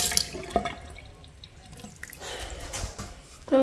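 Thin stream of tap water running from a bathroom faucet onto the sink's drain stopper. It is loudest in the first half second, then drops to a faint trickle.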